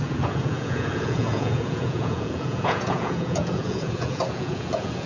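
A metal spatula clinking and scraping on a large flat tawa, with several sharp clinks in the second half, over a steady low rumble.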